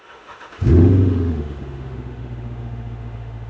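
Mercedes-Benz W216 CL500 V8 with a MEC Design 'Earthquake' sport exhaust being started. The starter cranks briefly and the engine catches just under half a second in with a loud flare of revs, then settles to a steady, deep idle.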